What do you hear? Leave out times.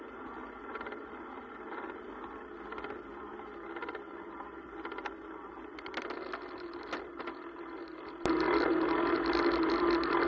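Cybertrack 100 electric bike ridden on a gravel dirt road: a steady motor whine over tyre noise on the gravel.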